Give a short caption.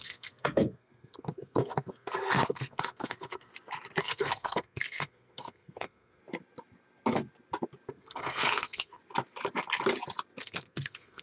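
Cardboard trading-card box being opened by hand: flaps pulled and torn open and the box and a foil-wrapped pack handled, in short irregular bursts of scraping, tearing and rustling with clicks and brief pauses.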